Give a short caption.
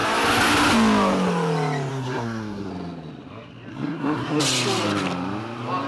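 Drag-racing car engines revving hard and accelerating, with tyre squeal.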